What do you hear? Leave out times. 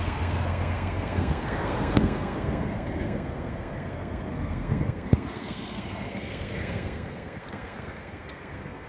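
Road traffic passing along a street: a steady rush of vehicle noise that swells and fades as each one goes by, with a few short knocks.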